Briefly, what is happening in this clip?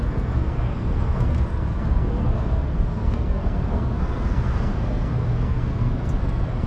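Street traffic noise: a steady low rumble of vehicle engines and passing traffic, with no single event standing out.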